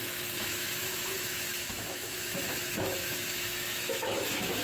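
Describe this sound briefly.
Chicken pieces, cabbage and onions sizzling in a hot wok, a steady frying hiss.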